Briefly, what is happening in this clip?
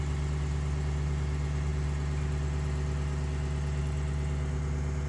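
Tadano ATF 100G-4 mobile crane's diesel engine running with a steady low drone as the crane holds and swings a suspended catamaran.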